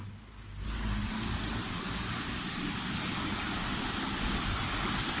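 Water running over rocks in a small stream cascade, a steady rush that dips briefly about half a second in and then holds even.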